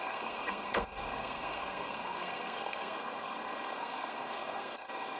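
Insects chirping in a steady high pulsing rhythm, about three chirps a second, with a sharp click about half a second in and two short, louder high chirps, one soon after the click and one near the end.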